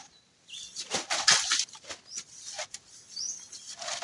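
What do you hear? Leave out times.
Bamboo leaves and brush rustling in bursts as a bamboo stalk is pulled and pushed through the thicket.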